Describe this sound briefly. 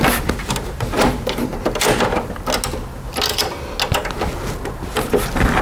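Irregular metallic clicks, knocks and rattles from an SGI Octane XIO board module being handled and pushed into the workstation.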